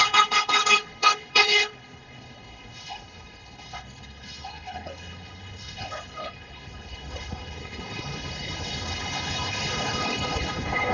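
Tow truck horn sounding a rapid string of about seven short toots, then the engines of a line of tow trucks driving past. Near the end a long steady horn blast sounds as the next truck approaches.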